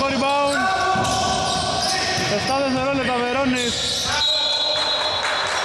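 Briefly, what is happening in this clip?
Basketball game sounds echoing in a sports hall.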